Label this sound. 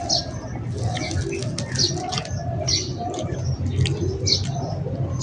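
birds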